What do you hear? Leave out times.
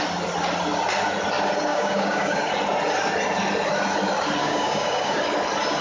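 Steady whirring, rushing machine noise with a faint hum underneath, running evenly throughout.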